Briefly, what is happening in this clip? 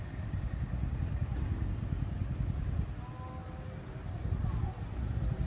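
Steady city street traffic.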